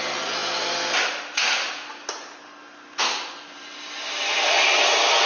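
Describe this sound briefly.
Chamber vacuum sealer running its cycle.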